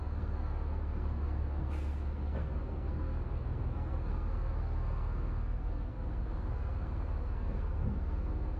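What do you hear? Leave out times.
Heavy truck's diesel engine running steadily at low revs, heard from inside the cab as the truck reverses slowly.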